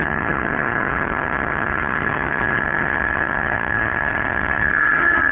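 Steady wash of ocean surf breaking on a sandy beach, mixed with wind on the microphone. A brief voice sounds about four and a half seconds in.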